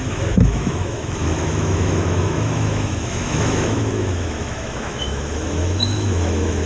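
A single sharp thump about half a second in, then a vehicle engine running with a low, wavering note.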